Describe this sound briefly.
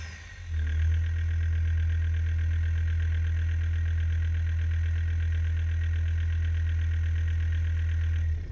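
John Deere 5030LV02 turbocharged diesel engine starting, running steadily.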